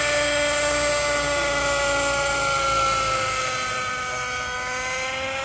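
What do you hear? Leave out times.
Century Hawk Pro radio-controlled helicopter in flight.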